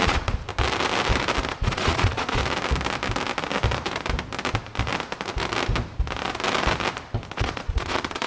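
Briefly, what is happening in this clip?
Fireworks set piece and aerial fireworks going off together.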